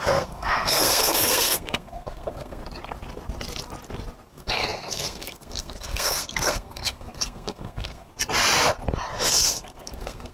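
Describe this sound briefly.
Close-miked mukbang eating of black bean sauce noodles.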